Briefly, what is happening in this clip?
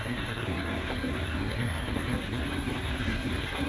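Crane truck's engine idling steadily while the UNIC truck-mounted crane's boom is worked.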